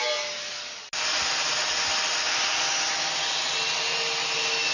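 Electric angle grinder with a wire wheel scouring loose rust off a steel Land Rover Series 3 chassis: a steady whine with a scratching hiss. The sound cuts off about a second in and resumes at once.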